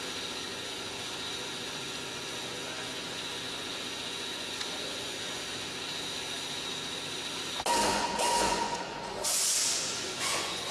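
A steady mechanical hum with several held tones. About two-thirds of the way in it gives way to louder, irregular clattering and knocking.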